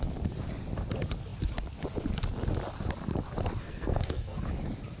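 Wind buffeting an action camera's microphone aboard a sailing catamaran under way: a loud, uneven low rush that surges and eases, with scattered sharp clicks and knocks.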